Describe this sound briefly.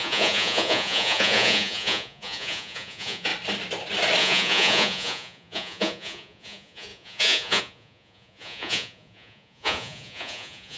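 Intermittent rustling and light clatter of hands at work over a stove: a chapati being laid on a dry flat pan and foil crinkling in a bowl of cooked chapatis, with a few sharp knocks.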